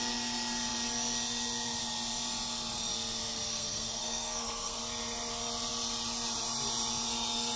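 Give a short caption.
A 7mm hollow-cup (coreless) micro motor driving a plastic reduction gear group spins up and turns a small propeller with a steady, pitched buzzing whine.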